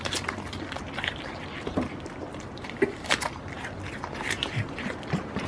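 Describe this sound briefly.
Several goats nibbling and crunching food from a hand. The chewing makes many short, irregular clicks and crackles.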